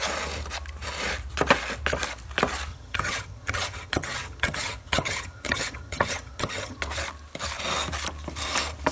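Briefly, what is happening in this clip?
Paper bag of black tile grout powder rustling as it is handled and tipped out.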